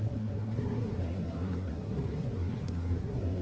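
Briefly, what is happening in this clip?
A car driving, heard from inside the cabin: a steady low rumble of engine and tyre noise, with a faint engine note that rises slowly.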